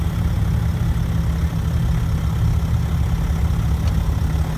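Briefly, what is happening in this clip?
BMW X5 engine running at low revs as the SUV crawls across grass and onto a log obstacle, a steady low rumble.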